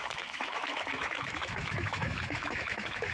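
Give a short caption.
A hooked barbel (sharptooth catfish) thrashing and splashing at the water's surface right beside the boat.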